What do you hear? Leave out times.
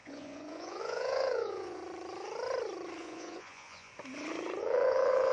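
A person making truck-engine noises with their voice for a toy dump truck: long humming drones that rise and fall in pitch, in three stretches with short breaks. The last stretch is held steady and is the loudest.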